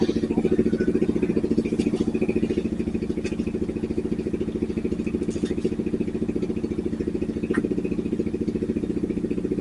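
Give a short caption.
A steady low machine hum that holds the same pitch throughout, with a few faint light clicks.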